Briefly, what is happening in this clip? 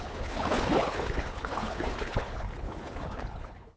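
Shallow lake water splashing irregularly around a person's legs as he wades out toward the shore.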